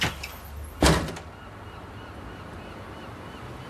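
A door shutting with a single solid thud about a second in, just after a lighter knock. Quiet room tone with a faint low hum follows.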